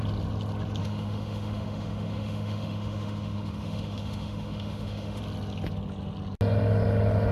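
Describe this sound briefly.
Light seaplane's propeller engine running at full power in a steady drone as it takes off from the water and climbs away, growing gradually fainter.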